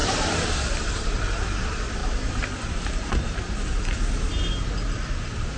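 Road traffic on a wet street: car engines running close by with steady tyre noise over the wet road, and a single sharp click about halfway through.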